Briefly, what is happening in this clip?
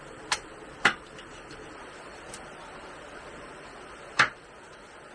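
Four sharp knocks.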